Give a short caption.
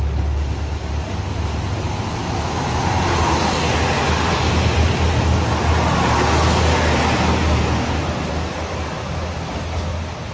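JR Hokkaido Crystal Express diesel multiple unit pulling out past the platform: a steady low engine drone with rolling wheel-on-rail noise.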